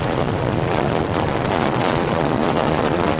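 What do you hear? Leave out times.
Wind rushing over the microphone of a vehicle moving at highway speed, over the steady low drone of its engine and road noise.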